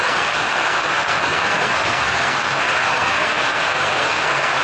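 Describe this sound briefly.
Steady, heavy rain falling, an even unbroken hiss.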